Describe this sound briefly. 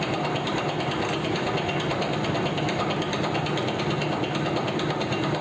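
Metal lathe running while a single-point tool cuts an external thread on a bar.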